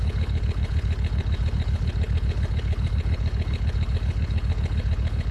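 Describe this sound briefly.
Exhaust of a Land Rover Discovery 2 Td5 five-cylinder turbodiesel idling, heard at the tailpipe as a steady, loud low beat. The engine is below operating temperature, the state in which it shows a temporary misfire that the owner suspects is an ECU-controlled fuel cut or cold-engine protection.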